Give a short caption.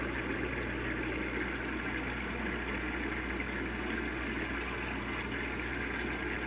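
Avanti top-load washing machine filling: water streams steadily into the sudsy tub.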